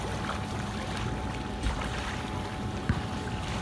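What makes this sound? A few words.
swimming splashes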